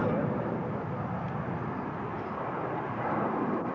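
Jet noise from an RAF Nimrod's four Rolls-Royce Spey turbofans as it flies past, a steady rushing sound.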